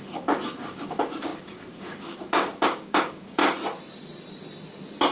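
Chalk writing on a blackboard: a series of short, sharp taps and strokes as letters and numbers are written, several in quick succession around the middle.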